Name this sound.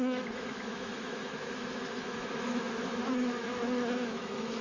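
honey bees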